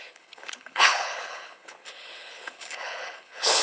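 A person breathing close to the microphone: a long noisy exhale about a second in and a sharp, hissing intake of breath near the end.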